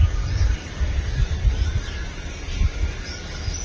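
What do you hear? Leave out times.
Irregular low rumble of wind buffeting the microphone, with faint bird chirps scattered throughout.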